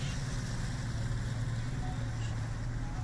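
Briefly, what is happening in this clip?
A motorboat's engine running steadily with a low, even hum, with faint voices over it.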